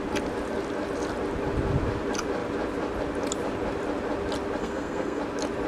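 Eating by hand from a steel plate: about five soft, wet clicks and squishes as fingers knead rice and curry and food is chewed, over a steady background hum.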